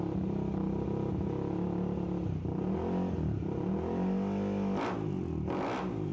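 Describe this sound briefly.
Yamaha NMAX scooter's 230cc bored-up single-cylinder engine running loud through an aftermarket exhaust. It holds steady.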